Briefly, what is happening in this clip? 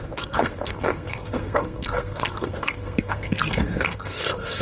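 Close-miked chewing of Maggi instant noodles, interspersed with crisp crunching bites of raw green chilli: a dense run of wet mouth clicks and bites.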